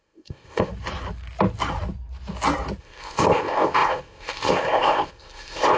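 Chef's knife chopping curly kale on a wooden cutting board: a sharp knock of the blade on the board about once a second, with the crunch of the leaves between strokes.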